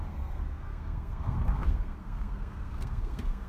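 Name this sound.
car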